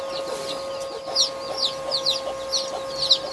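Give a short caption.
Chicks peeping in a fast run of high, falling chirps over a steady hum.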